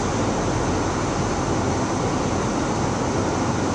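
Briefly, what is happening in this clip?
Steady, even rushing ambient noise at a calm beach, with no distinct events.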